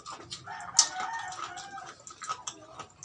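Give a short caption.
Close-miked eating sounds of two people eating fried chicken with their hands: lip smacks, chewing and wet mouth clicks in many short, sharp ticks.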